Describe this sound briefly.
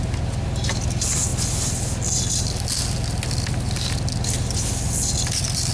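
Dry salt-and-sugar cure being sprinkled by hand and patted onto raw salmon sides in a cooler: scattered light patters and scrapes of the grains, over a steady low hum.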